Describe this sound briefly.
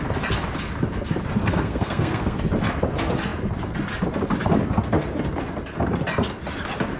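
Trapped hogs crowded in a wire-mesh cage trailer, jostling and shifting so that the metal panels rattle and knock without a break.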